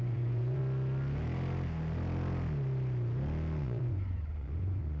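Side-by-side UTV engine running loudly and revving through a mud hole, its pitch rising and falling twice, about one and a half seconds in and again about three and a half seconds in, as the mud tires churn.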